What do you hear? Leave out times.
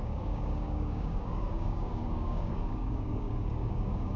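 JCB 437 HT wheel loader's diesel engine running steadily under load, heard inside the cab while it pushes silage on the clamp.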